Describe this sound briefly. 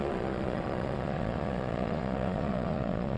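JCB Agri Pro telehandler's diesel engine running as the machine drives across the field, its pitch rising and falling with the throttle.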